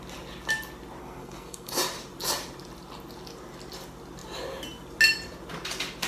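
Chopsticks clinking and tapping against ceramic bowls while eating noodles: a few scattered sharp clicks, one near the middle with a short ring.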